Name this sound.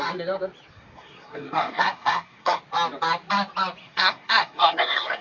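goose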